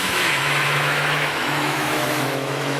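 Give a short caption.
A Mini hatchback passes at speed on a race track with its engine running hard, its pitch sliding as it goes by. After a quieter stretch with faint bird chirps, several cars approach and pass one after another, their engine notes overlapping and rising and falling.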